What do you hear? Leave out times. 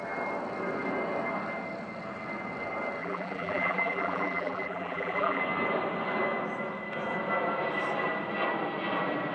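Airbus A320-family twin-jet airliner climbing out after take-off and passing overhead.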